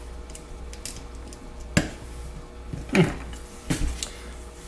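A few sharp clicks and knocks of a screwdriver and a small cast carburetor body being handled on a workbench as the screws joining the bowl and top of a Zenith tractor carburetor are backed out, over a steady low hum.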